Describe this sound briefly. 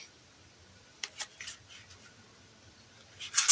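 Pages of a paperback book being handled and turned: a few short paper snaps and flicks.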